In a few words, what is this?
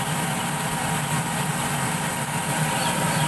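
space heater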